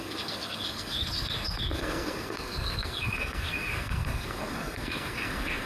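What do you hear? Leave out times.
Dawn chorus: several small birds chirping and trilling, over a low rumble, with a few sharp clicks.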